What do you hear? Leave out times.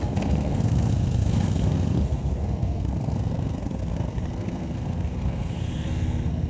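A column of Harley-Davidson cruiser motorcycles riding past one after another, their V-twin engines running and revving, the sound swelling and fading as each bike goes by.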